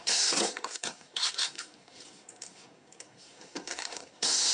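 Cordless impact driver driving screws into a wooden backing bracket in two short bursts, about half a second in and again near the end, with softer handling noises between.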